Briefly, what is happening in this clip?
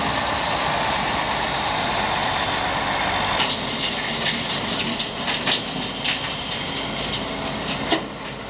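Heavy dump truck running at the street.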